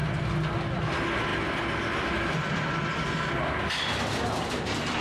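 Rack-and-pinion construction hoist running as its cage climbs the mast: a steady mechanical drone with a low hum and a few steady tones. From about three and a half seconds in it gives way to a metal clatter and rattle as the cage's mesh gate is opened at the top.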